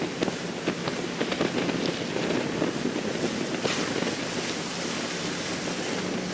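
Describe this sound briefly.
A motor boat underway: the engine makes a steady low drone under the rush of its wake water, with wind buffeting the microphone.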